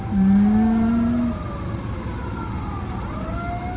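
Fire engine siren wailing, its pitch sliding slowly down and then back up. A loud, low, steady tone sounds shortly after the start for about a second.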